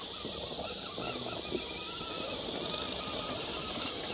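Night insect chorus: a steady, high-pitched shrill drone, with a faint wavering tone underneath.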